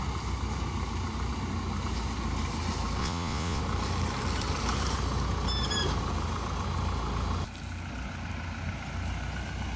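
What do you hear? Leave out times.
Engines of Mahindra off-road jeeps, an MM540 and a Thar, running steadily as they crawl up a rough dirt trail, the low rumble slowly growing louder as they approach.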